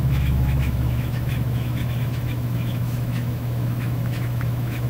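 A pen nib scratching across paper in many short strokes as words are handwritten, over a steady low hum.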